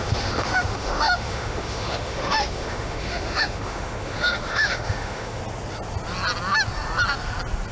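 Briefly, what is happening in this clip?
A flock of geese flying over, honking over and over.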